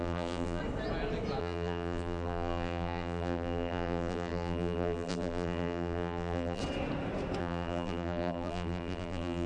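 Busy railway station concourse ambience: indistinct crowd chatter over a steady rumble of background noise, with scattered clicks and footsteps.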